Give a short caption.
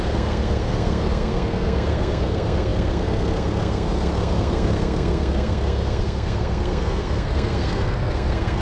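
Racing go-kart engine running hard on track, heard from on board the kart; a steady, loud engine note that rises and falls a little with the revs.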